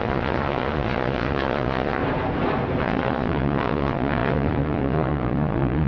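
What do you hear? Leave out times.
Pair of F/A-18 Super Hornet fighter jets flying past in formation, their twin turbofan engines making a loud, steady jet roar.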